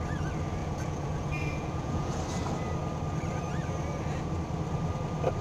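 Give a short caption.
Air-cooled Volkswagen's flat-four engine running at a crawl in slow town traffic, heard from inside the cabin as a steady low drone, with a faint steady whine above it.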